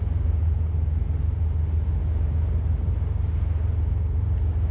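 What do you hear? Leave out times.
Engines of a 2000 Ilver 34 Thesi motor cruiser running steadily under way, a continuous low drone, with wind noise over the microphone.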